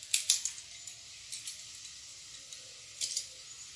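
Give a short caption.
Scissors snipping through bottle gourd vine stems.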